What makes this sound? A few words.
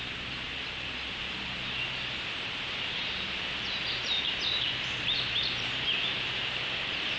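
bird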